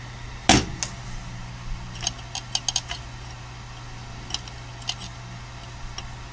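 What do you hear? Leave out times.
Small metal clicks and ticks from a hand tool working transistor pins out of a circuit board while a soldering iron heats them.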